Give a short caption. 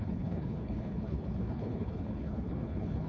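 Steady cabin noise inside an Embraer E175 jet in flight, an even low drone of airflow and its twin turbofan engines with no change in level.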